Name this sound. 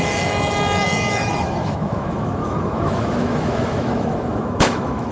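air horn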